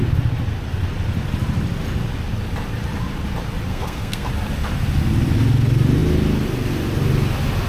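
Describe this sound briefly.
Road traffic close by.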